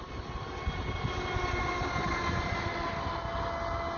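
Electric motor of a ready-to-run RC speedboat running at speed, a steady high whine with several tones held together. There is a low wind rumble on the microphone under it.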